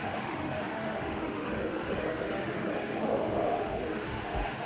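A power tool's motor running with a steady drone, its pitch wavering up and down.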